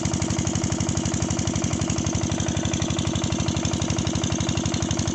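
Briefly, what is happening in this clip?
An engine running steadily with a fast, even knocking beat.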